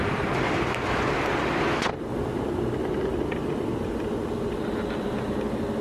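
Hitachi Zaxis 350 crawler excavator's diesel engine running steadily with a low hum. A small click comes about half a second in and a sharp loud knock about one and a half seconds in, after which the sound is duller.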